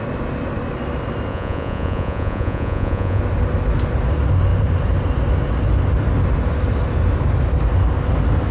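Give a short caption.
Inside an R160B New York subway car pulling out of a station.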